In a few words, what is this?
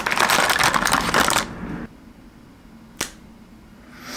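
sniffing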